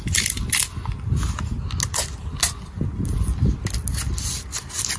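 Utility knife cutting open a stiff plastic blister pack: irregular sharp clicks and crackles of the plastic as the blade works through it.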